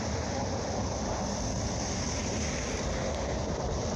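Steady vehicle noise at a street scene: a continuous rumble and hiss with no change in level.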